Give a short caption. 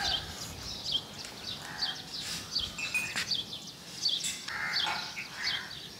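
Morning birdsong: many small birds chirping and calling throughout.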